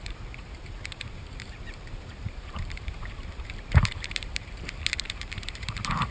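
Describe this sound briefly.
Water lapping and splashing against the hull of a Hobie Pro Angler 14 kayak, with scattered small knocks and clicks.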